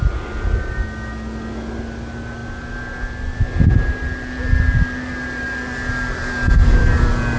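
Radio-controlled Yak 54 model aerobatic plane's engine and propeller droning in flight, a steady high whine whose pitch drifts slightly as the plane moves. Low gusts of wind buffet the microphone, the loudest about three and a half seconds in and again near the end.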